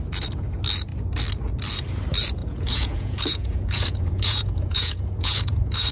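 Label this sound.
ratchet wrench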